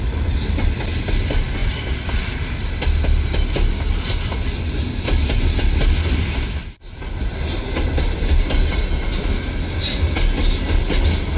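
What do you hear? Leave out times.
CP Rail freight train of box and tank cars rolling past on the rails, heard under heavy wind buffeting the microphone.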